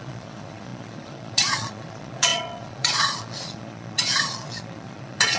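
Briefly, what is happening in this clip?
Long metal spoon scraping and clinking against the sides of a metal karahi, stirring chicken pieces simmering in liquid: about ten separate strokes, some leaving a brief metallic ring, over a steady hiss.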